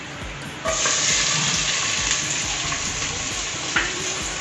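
Sliced onions dropped into hot ghee and sunflower oil in an aluminium pressure cooker, bursting into a steady sizzle about a second in. There is a light knock near the end.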